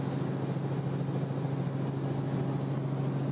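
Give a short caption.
Helicopter rotor and engine noise heard inside the cabin during the approach to landing: a loud, steady drone with a strong low hum that holds unchanged throughout.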